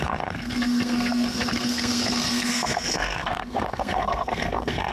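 A quadcopter drone's electric motors humming, a steady hum that holds for about two seconds, among many knocks and rattles from the shaken drone, picked up by the drone's own camera.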